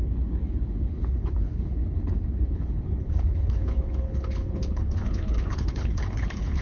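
Airbus A321neo cabin noise as the airliner rolls along the runway after landing: a loud, steady low rumble from the engines and wheels on the runway. Many small rattles and knocks come in from about halfway through.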